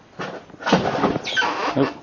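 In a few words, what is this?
styrofoam packing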